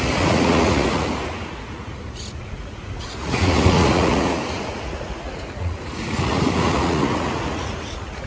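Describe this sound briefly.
Small waves breaking and washing up a shingle beach.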